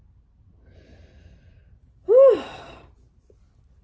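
A woman's short wordless exclamation, one loud voiced syllable whose pitch rises and then falls, about two seconds in, after a faint breath.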